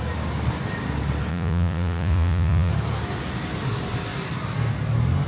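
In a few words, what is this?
vehicle engine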